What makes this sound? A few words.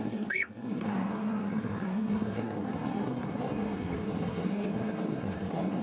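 jet boat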